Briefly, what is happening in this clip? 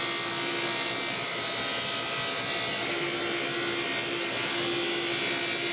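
Table saw running and ripping a 2x4 lengthwise. A steady motor hum carries throughout.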